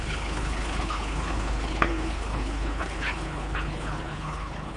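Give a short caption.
City street ambience.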